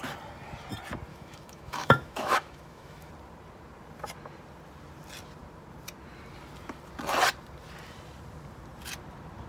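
Steel trowel scraping and scooping mortar, a few short scrapes with a sharp tap about one and a half seconds in and a longer scrape about seven seconds in.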